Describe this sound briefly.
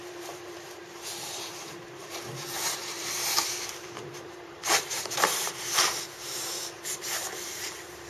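A cat rummaging with paws and nose in small paper boxes for hidden treats: irregular bursts of rustling and scraping.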